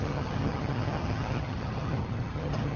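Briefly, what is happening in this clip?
Caterpillar demolition excavator's diesel engine running with a steady low drone, working under load as its long-reach arm tears into a multi-storey house. Scattered crunching and clatter of breaking masonry and debris.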